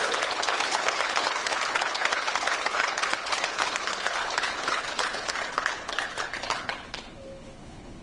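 Audience applauding, many hands clapping at once; the applause gradually dies away and stops about seven seconds in.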